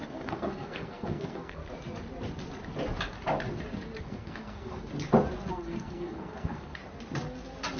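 Indistinct background voices, with several short sharp knocks scattered through, the loudest about five seconds in.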